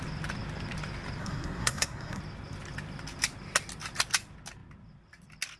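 Sharp metallic clicks and clacks of rifles being handled: a few single clicks, then a quick run of several about three to four seconds in and a few more near the end. A steady low hum underneath fades out about four seconds in.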